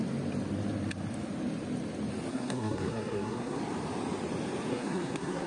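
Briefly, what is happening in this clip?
Steady rush of water pouring through a river weir's sluice gate.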